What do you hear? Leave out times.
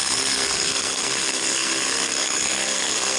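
Ryobi HP brushless impact driver hammering steadily as it drives a 4-inch lag screw into a wooden log.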